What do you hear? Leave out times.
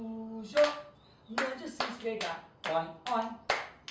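Hand claps and body-percussion slaps in a quick, steady beat, mixed with short, flat-pitched squeaks from squeezed rubber pig toys.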